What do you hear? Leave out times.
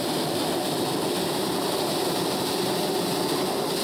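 Water and compressed air blasting out of a water well's discharge pipe in a loud, steady rushing jet, the well being air-lifted clean by a compressor.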